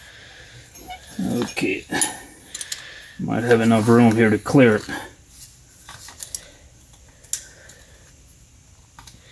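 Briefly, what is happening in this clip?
Scattered light metallic clicks and clinks from ratchet strap buckles and shock absorber parts being handled.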